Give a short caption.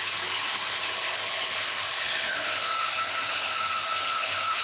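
Electric facing tool of a Nowatech ZHCN-315CNC butt-fusion welder running and trimming the ends of plastic pipes.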